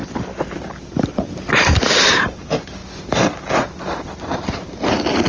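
A small handheld package slicer's blade drawn through packing tape on a cardboard box, with one louder rasping rip about two seconds in. Scattered clicks and taps of the box being handled come before and after it.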